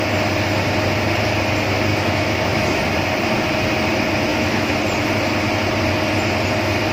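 Steady indoor background hum and hiss, with a faint steady high tone running through it.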